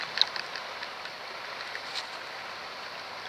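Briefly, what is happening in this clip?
Flowing river water rushing steadily, with scattered sharp clicks and light splashes from hands working among dry sticks in the shallows at the water's edge.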